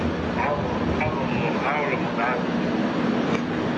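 Short fragments of a voice speaking over a steady low drone.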